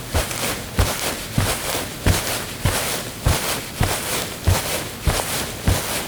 Sound effects > Human sounds and actions
footsteps, carpet, walk
carpet, walking, foley, footstpes